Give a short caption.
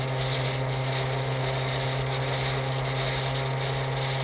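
Suzuki GSX-R750 K5 inline-four engine running steadily at road speed.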